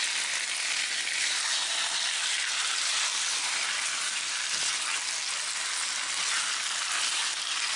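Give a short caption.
Thinly sliced chicken breast searing in hot oil in a pan, a steady loud sizzle.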